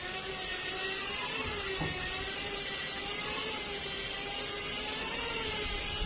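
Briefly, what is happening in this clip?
Handheld electric drill-type honing machine working inside a motorcycle engine cylinder bore.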